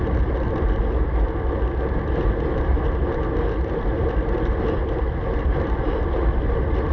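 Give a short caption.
Steady wind rush over the camera's microphone on a time-trial bicycle ridden at about 35 km/h.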